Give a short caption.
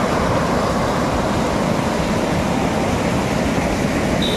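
Fast, shallow river water rushing steadily over rocks in white-water rapids.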